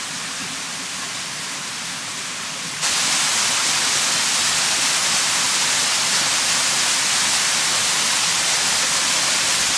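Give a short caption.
Steady rush of a stream's running water.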